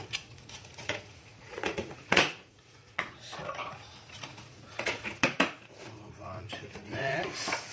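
Clear plastic tarantula enclosures (deli cups) handled and set down on a tile floor: a string of sharp plastic clicks and knocks.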